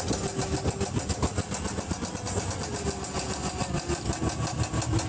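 Ghost train car running along its track with a rapid, steady mechanical ticking.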